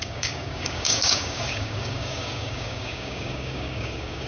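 A few light clicks and taps of metal being handled while a salvaged ball screw is measured, clustered about a second in, over a steady low hum.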